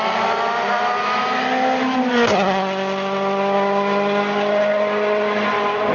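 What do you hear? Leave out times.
World Rally car's 1.6-litre turbocharged four-cylinder engine at full throttle.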